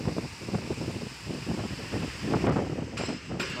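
Wind buffeting the microphone in irregular gusts, with a few sharp clicks near the end.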